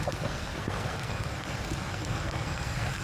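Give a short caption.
Whole shrimp sizzling on a hot stone slab over a wood fire.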